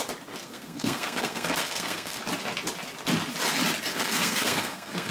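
Wrapping paper rustling and tearing as a gift-wrapped box is unwrapped by hand, in a run of short bursts that are loudest about three and a half to four and a half seconds in.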